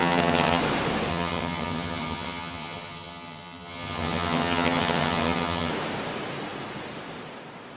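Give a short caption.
Rushing noise like waves breaking on a shore.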